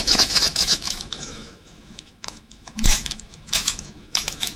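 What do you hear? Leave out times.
Plastic wrap and foil being peeled and torn by hand off a round toy-capsule lollipop.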